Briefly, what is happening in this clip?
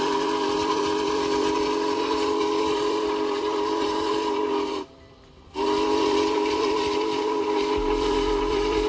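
Union Pacific Big Boy No. 4014 steam locomotive's chime whistle blowing, several notes sounding together as one chord.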